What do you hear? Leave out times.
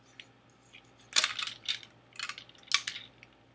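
Hard plastic parts of a Transformers Weaponizer Optimus Prime action figure clicking and clacking as they are handled, a dense run of irregular sharp clicks.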